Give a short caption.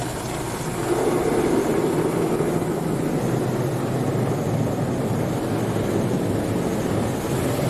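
Tunnel car wash heard from inside the car's cabin.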